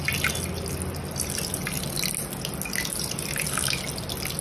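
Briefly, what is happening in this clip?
Cold water poured in a thin stream onto fresh paneer curds in a fine steel mesh strainer, splashing and dripping through into a steel bowl below. The water is rinsing the lemon taste out of the freshly curdled paneer.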